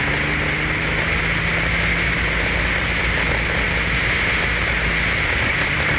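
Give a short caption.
Open-wheel single-seater race car engine driving hard.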